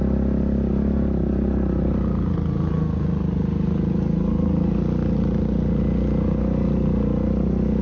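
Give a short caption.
ATV engine running steadily at a fairly even pitch, loud and close from the quad being ridden.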